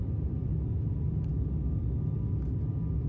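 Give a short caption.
Airliner cabin noise in flight: a steady rumble and rush of engines and airflow heard from a window seat.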